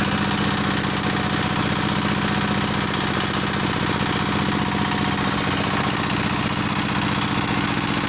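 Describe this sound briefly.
Mini screw press for palm oil running steadily under load, its screw crushing palm fruit through the barrel cage. It makes a steady hum with a fast, even rattle.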